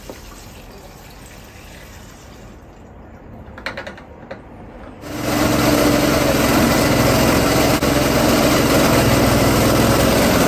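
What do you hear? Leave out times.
Single-cylinder petrol go-kart engine converted to hydrogen, running on hydrogen with methanol injected in place of its cooling water.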